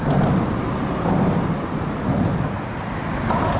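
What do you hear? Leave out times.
Road traffic crossing the bridge deck overhead: a continuous rumble of tyres that swells and eases as vehicles pass.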